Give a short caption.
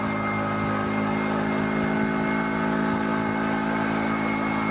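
A motor vehicle's engine and road noise heard from inside the moving vehicle, a steady drone with a few held higher tones that doesn't change.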